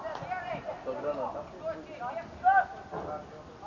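Voices calling out and talking at a football match, not made out as words, with one louder call a little under three seconds in.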